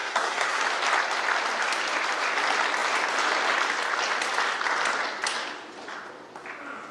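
Audience applauding, a dense clatter of many hands clapping that tapers off about five and a half seconds in.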